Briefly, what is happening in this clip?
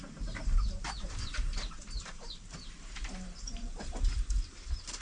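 Farmyard birds: many short, faint, high chirps repeating throughout, mixed with scattered sharp clicks and knocks.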